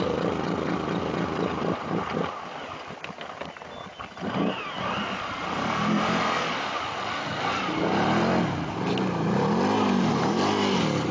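2010 Can-Am Renegade 800 XXC's V-twin engine driven through shallow water: running low and pulsing at first, dipping quieter, then revved up and down several times in quick rises and falls, loudest as the quad lifts its front wheels in a water wheelie near the end.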